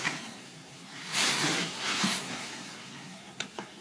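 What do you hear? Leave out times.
Handling noise of nylon backpack straps and cord being pulled and threaded through a torn hip belt: irregular rustling and scraping in bursts, with a few sharp clicks.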